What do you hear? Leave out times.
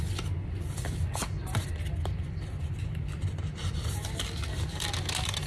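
Thin collage paper rustling and crinkling as it is handled and folded over the edge of a paper envelope.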